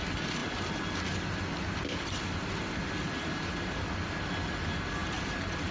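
Steady hum and background noise of a busy wet market, with faint steady machine tones, broken by one sharp knock or clatter about one and a half seconds in and a few fainter ticks.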